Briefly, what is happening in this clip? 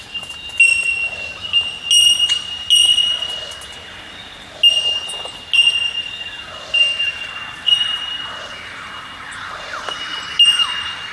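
A colony of bell miners (bellbirds) giving their ringing, bell-like 'tink' calls. Many birds overlap into an incessant, windchime-like chorus.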